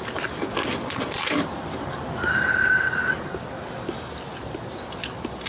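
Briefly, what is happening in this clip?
Cooked California pink crab shell cracking and snapping as hands break the legs apart, with chewing and crunching in between. The snaps are scattered and irregular.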